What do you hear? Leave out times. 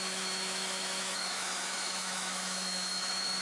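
DeWalt random-orbit palm sander running steadily with 40-grit paper on cured epoxy over fiberglass: a constant motor hum and high whine over the hiss of the abrasive.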